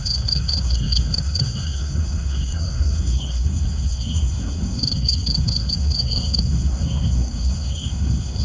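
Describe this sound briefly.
Outdoor ambience of insects droning steadily.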